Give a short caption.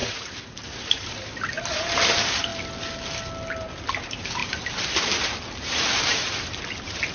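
Water splashing and trickling in irregular bursts.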